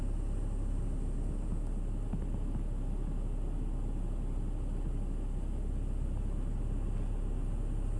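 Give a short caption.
Steady low rumble.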